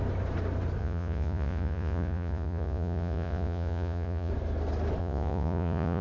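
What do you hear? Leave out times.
Side-by-side off-road vehicle's engine running while driving a dirt trail, its pitch rising and falling as the throttle changes, over a steady rumble of the vehicle moving.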